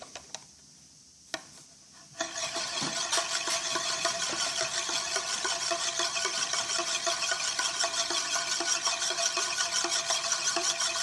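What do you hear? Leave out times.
Euler's Disk, a heavy mirror-finished metal disk, spinning and rolling on its concave mirror base. A few faint clicks.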